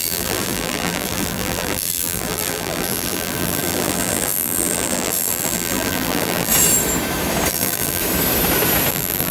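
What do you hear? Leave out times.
Tank cars of a heavy freight train rolling past close by on a curve: steady rolling noise of steel wheels on rail with clicks at the rail joints, and high-pitched wheel squeal coming and going as the wheels grind through the curve.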